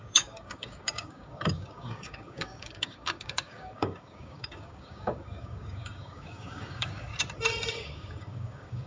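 Combination wrench clicking and clinking against the nuts and metal body of a water pump as it is worked into place: irregular sharp metallic clicks, with one ringing metal clink near the end.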